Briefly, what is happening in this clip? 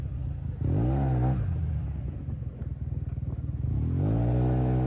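A Yamaha maxi-scooter's engine running steadily while riding, under a voice singing in long, wavering lines.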